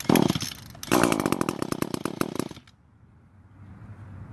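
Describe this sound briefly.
Small two-stroke engine of an Echo stick edger, with its muffler missing the spark arrestor plate, being pull-started. Two quick cord pulls.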